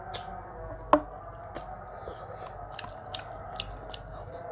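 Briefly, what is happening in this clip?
Eating sounds: chewing, with many sharp clicks of utensils against dishes scattered throughout.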